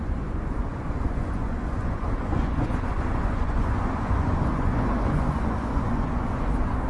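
Steady city street traffic noise with a deep low rumble.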